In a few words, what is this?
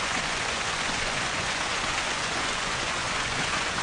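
rain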